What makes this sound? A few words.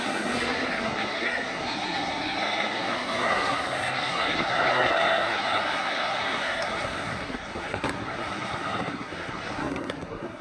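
jet airliner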